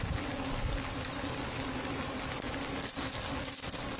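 Light metallic clicks and clinks of loose .38 Special cartridges being handled and loaded into the revolver's cylinder, with a cluster of jingly clinks about three seconds in. A steady high insect drone runs underneath.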